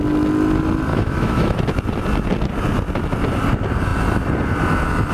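Riding noise on a sport motorcycle: wind buffeting the rider's camera microphone over the motorcycle's running and road noise. It cuts in suddenly just after the start.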